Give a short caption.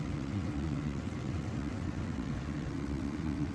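A steady low mechanical drone that does not change, with no breaks or separate knocks.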